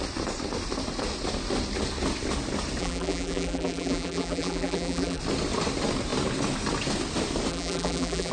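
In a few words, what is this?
horse hooves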